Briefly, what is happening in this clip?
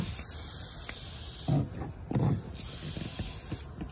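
Aerosol can of tire foam spraying in a steady hiss onto the engine bay parts, with several short thumps mixed in.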